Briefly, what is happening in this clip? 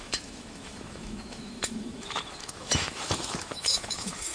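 Hi-Lift jack pumped as a hand winch to drag a log on a steel chain.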